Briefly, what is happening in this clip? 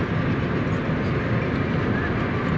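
Steady road and engine noise inside a car's cabin while it cruises along a highway.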